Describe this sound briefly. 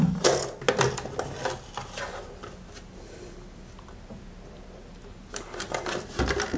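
Plastic clicks and rattles of a concealed-cistern flush plate and its button mechanism being pressed and handled.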